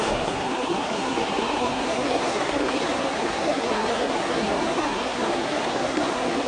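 Small rocky creek running over stones: a steady, even rush of flowing water.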